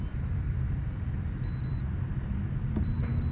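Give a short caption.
Minn Kota iPilot trolling motor beeping in short, high, even-pitched beeps.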